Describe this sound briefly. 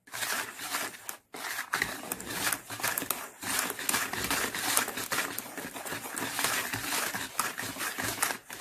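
Wire whisk stirring dry flour in a plastic bowl.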